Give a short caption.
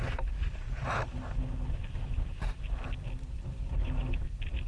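Strong wind buffeting the microphone on a small aluminium boat rocking in a rough sea.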